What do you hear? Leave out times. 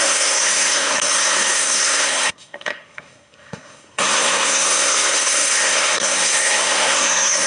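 Table saw running and crosscutting a board into small triangular wedges on a sled jig.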